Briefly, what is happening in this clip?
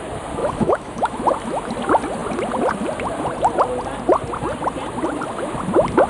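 Water gurgling and bubbling over a steady rush.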